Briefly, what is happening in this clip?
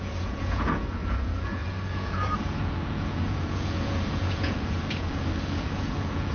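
Hydraulic excavator's diesel engine running steadily under load, heard from inside the cab, as the bucket digs and lifts soil inside a slide-rail shoring box.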